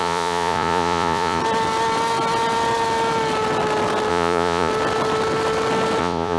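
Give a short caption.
2009 BMW S1000RR's 999 cc inline-four engine under hard acceleration.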